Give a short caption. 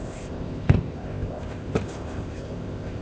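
Steady low background hum with a few sharp light clicks scattered through it and faint, indistinct voices now and then.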